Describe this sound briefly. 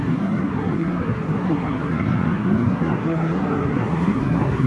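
Steady road traffic noise from cars on a multi-lane road, a continuous wash with a low hum and no single passing vehicle standing out.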